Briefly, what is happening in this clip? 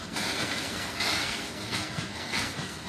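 Freight train's covered goods wagons rolling past, a steady rattle with the rapid clickety-clack of wheels over the rail joints.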